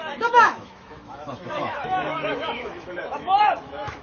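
Men's voices shouting during a football match, calls of 'davai' ('come on') among overlapping chatter, loudest about half a second in and again near the end.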